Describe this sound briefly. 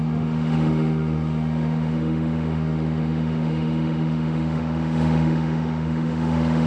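Outboard motor on a small fibreglass boat running steadily under way, a constant drone.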